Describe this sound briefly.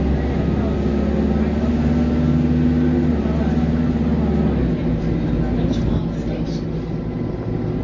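Diesel single-deck bus heard from inside the saloon while moving.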